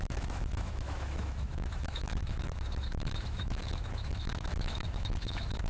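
Strong sea wind buffeting the microphone in a loud, unsteady low rumble, with surf washing over the rocks underneath.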